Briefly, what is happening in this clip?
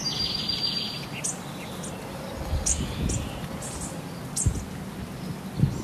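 Songbirds chirping.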